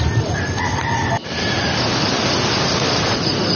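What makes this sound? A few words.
rooster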